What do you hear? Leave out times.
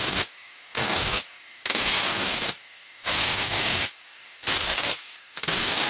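Arc welding on 3 mm mild steel seams.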